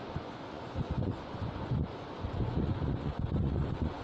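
Chalk knocking against a blackboard as a line of words is written: a run of irregular soft knocks starting about a second in, over a steady background hiss.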